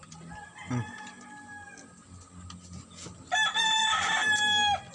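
A rooster crowing once about three and a half seconds in: one loud call held on a single pitch for about a second and a half, rising at its start and dropping off at the end. A fainter call carries on for the first couple of seconds before it.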